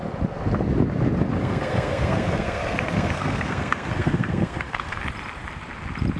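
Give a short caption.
Wind buffeting the microphone.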